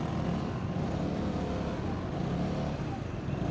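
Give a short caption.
Motorcycle engine running while riding through city traffic, with the noise of surrounding cars.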